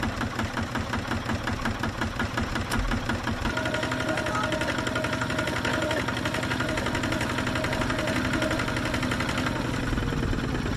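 Single-cylinder diesel engine of a Kubota walking tractor chugging with a slow, even beat. About three and a half seconds in it revs up and runs steadily under load as it tries to drive its wheel out of the mud. Its pitch sags slightly near the end.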